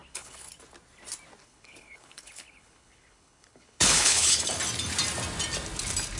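A window pane shatters suddenly about three and a half seconds in, with breaking glass crashing and scattering. Before it there are only faint small household clicks and knocks.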